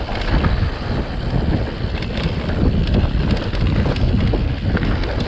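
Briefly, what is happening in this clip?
Wind buffeting the microphone of a camera on a mountain bike riding a dirt singletrack, over tyre noise and the bike's frequent knocks and rattles over bumps in the trail.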